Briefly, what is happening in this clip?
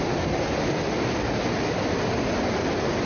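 Fast-flowing mountain river rushing steadily.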